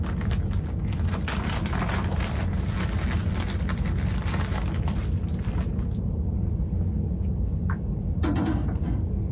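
Clear plastic bag crinkling and rustling as small chainsaw parts are handled in it, dense for the first six seconds, then a short crinkle about eight seconds in, over a steady low hum.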